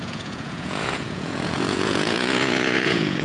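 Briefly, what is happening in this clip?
Motocross bike engine revving up and down as the bike is ridden round a dirt track.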